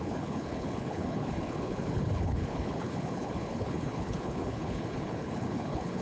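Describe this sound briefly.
Mountain stream rushing over boulders, a steady loud rush of water.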